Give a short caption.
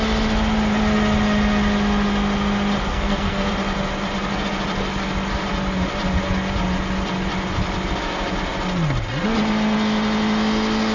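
BMW S1000XR's inline-four engine and exhaust running steadily at highway cruising speed, a held drone with a low rush of wind underneath.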